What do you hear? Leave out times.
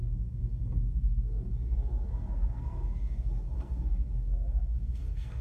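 Steady low rumble inside a moving gondola cabin as it rides the cable.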